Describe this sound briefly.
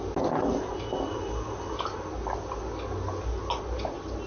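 Close-miked drinking of water from a glass.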